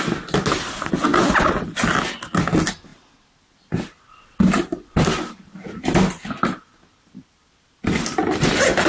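A cardboard box being handled and turned around: irregular rustling and scraping, with a sharp knock about four and a half seconds in.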